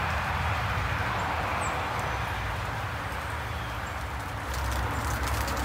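Footsteps crunching through leaf litter over a steady outdoor hiss; the crackle of the steps becomes plainer near the end.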